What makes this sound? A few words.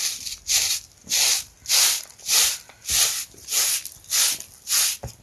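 broom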